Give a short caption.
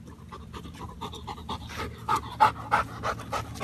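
A tracking dog panting quickly and hard while working a scent track.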